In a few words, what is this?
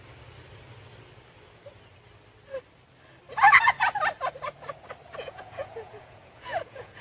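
laughter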